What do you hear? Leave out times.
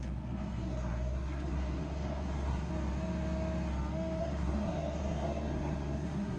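Wacker Neuson 901s skid steer loader's 50 kW diesel engine running steadily under load, heard from the operator's cab, with a whine that wavers in pitch over the engine note.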